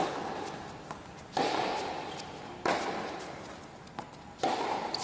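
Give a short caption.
Tennis rally.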